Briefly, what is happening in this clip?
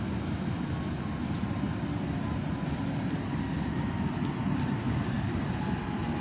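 Millat Express passenger train rolling past along the platform, a steady rumble of coaches on the rails.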